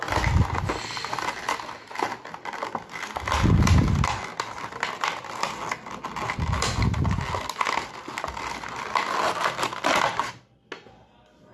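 Clear plastic blister packaging crinkling and crackling as it is pulled open and handled, with a few dull bumps. It stops about ten and a half seconds in.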